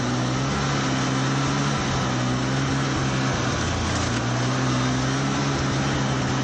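Snowmobile engine running steadily at travelling speed, heard from the rider's seat, with a brief dip in revs about three and a half seconds in.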